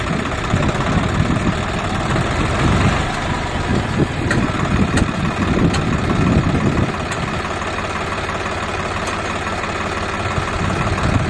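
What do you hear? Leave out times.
Swaraj 744 FE tractor's three-cylinder diesel engine running.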